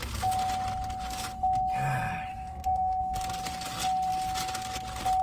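A car's warning chime dinging, one steady mid-pitched tone repeating about every 1.2 seconds, five times.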